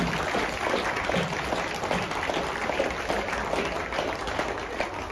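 An audience clapping loudly all together on cue, a dense clatter that starts abruptly and stops near the end, made on purpose to drown out a voice that is barely audible beneath it.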